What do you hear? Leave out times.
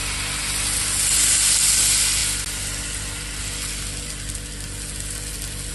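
Thin pancake batter sizzling as it is poured into a hot, oiled pan.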